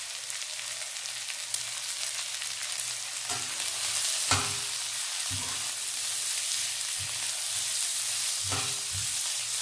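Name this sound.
stir-frying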